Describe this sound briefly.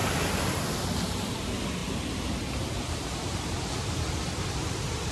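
Waterfall rushing steadily.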